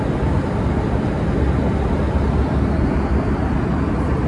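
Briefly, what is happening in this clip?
Steady airliner cabin noise, a constant low rumble and rush of air, with a few faint light ticks over it.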